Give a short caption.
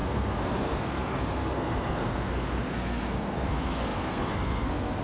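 Road traffic on a city street: a steady rush of passing vehicles.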